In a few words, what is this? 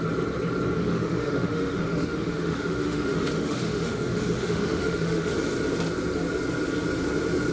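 wok burner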